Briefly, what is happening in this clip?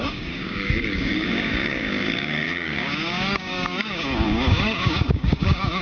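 Motocross bike's engine heard on board at race pace, revving up and dropping back over and over, with wind rumbling on the microphone.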